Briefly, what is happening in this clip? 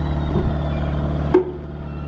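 Steady low mechanical hum.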